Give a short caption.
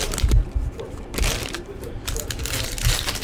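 Foil wrappers of 2016 Bowman baseball hobby packs crinkling and tearing as they are opened by hand, in irregular bursts of crackle.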